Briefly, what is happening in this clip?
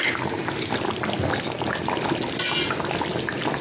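Fish curry boiling in an open pan.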